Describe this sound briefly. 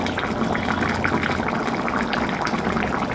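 Thin curry gravy boiling in a pan: a steady bubbling with many small pops.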